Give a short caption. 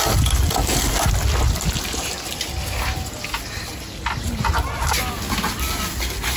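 A wooden spoon working a pot of thick, sticky fufu in an aluminium pot to get it to the right consistency: irregular wet squelches and occasional knocks of the spoon against the pot, over a low steady rumble.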